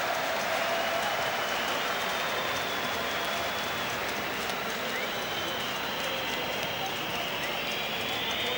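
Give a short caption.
Large football stadium crowd at half-time: a steady din of many voices.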